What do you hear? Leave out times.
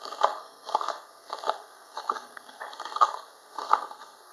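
A small carving knife paring shavings off a wooden spoon blank.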